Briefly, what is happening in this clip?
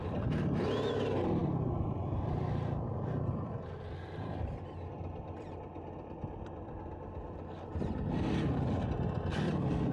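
Traxxas TRX-4 RC crawler's electric motor and geartrain whining, the pitch rising and falling as the throttle is worked, with clicks and scrapes as the tyres and chassis climb over debris. The whine eases off and picks up again a few times.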